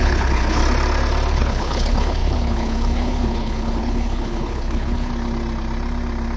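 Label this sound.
skid steer loader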